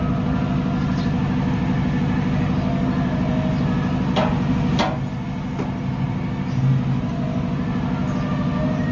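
Steady hum of an engine running nearby, with two sharp clicks about halfway through.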